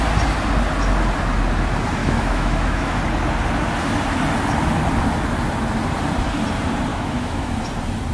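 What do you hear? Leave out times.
Road traffic going by.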